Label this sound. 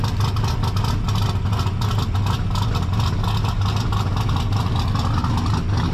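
car engine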